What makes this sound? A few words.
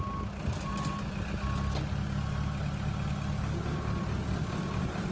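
forklift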